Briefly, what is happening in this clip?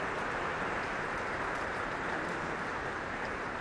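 Audience applauding.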